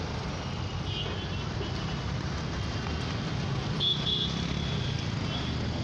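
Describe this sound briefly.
Busy city traffic: a steady low rumble of bus and car engines close by, with short high-pitched horn toots sounding several times.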